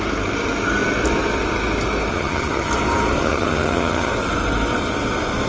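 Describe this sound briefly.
Small forestry forwarder's diesel engine running steadily while its crane works, with a thin steady whine above the engine note. The pitch shifts slightly now and then as the load changes.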